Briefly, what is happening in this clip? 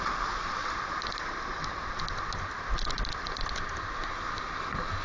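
Whitewater rapids rushing around a kayak, a steady hiss of moving water broken by frequent irregular splashes and slaps against the hull and paddle.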